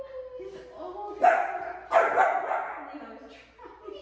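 A puppy at play, whining on a slowly falling pitch that fades about a second in, then giving two loud barks about three quarters of a second apart.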